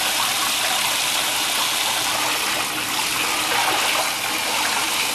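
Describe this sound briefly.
A few light clicks and knocks.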